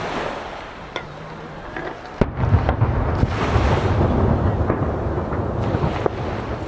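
Aerial firework shells bursting over the sea: several sharp bangs, the loudest about two and a half seconds in, echoing off nearby mountains. The steady wash of waves against the jetty runs underneath.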